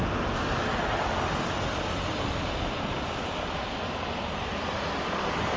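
Steady, even roar of distant engines with a low rumble underneath, holding level throughout.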